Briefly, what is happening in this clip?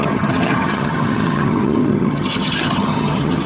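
Small handling noises.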